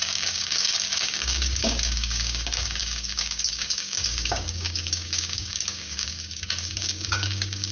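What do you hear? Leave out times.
Beaten egg with spring onion and bird's-eye chilli frying in hot oil in a wok.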